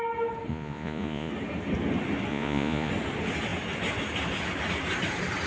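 A train horn sounds one blast lasting about a second and a half, then a freight train runs past on the rails with a steady rumble and clatter of its wagons.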